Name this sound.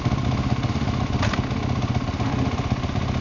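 motorcycle engine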